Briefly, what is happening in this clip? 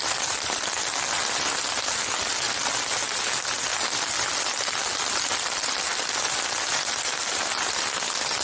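Steady rain falling on open lake water: a dense, even hiss made of many small drops striking the surface.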